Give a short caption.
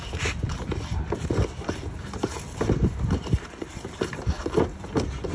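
Irregular light knocks, clicks and rubbing of a thick rubber power cord being fed by hand into a camper's plastic cable hatch.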